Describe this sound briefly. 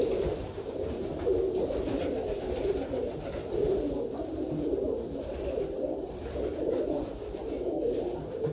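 Several Alföldi-Körösi tumbler pigeons cooing at once, their coos overlapping into a continuous low murmur.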